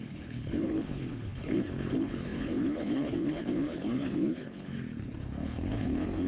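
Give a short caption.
KTM dirt bike engine revving up and falling away over and over as the throttle is worked and gears are changed around a supercross track.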